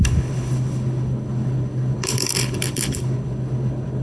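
Small plastic Lego Technic parts clicking and clattering as they are handled on a hardwood floor, with a soft thump just after the start and a cluster of clicks about two to three seconds in. A steady low hum runs underneath.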